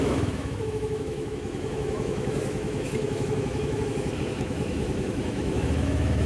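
Scooter engine running steadily, just after being started.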